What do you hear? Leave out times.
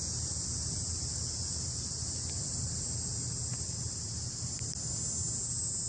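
Continuous high-pitched chorus of singing insects in a garden, gently swelling and fading.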